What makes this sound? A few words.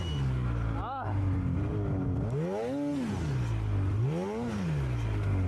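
snowmobile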